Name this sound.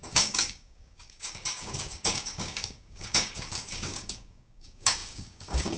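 dog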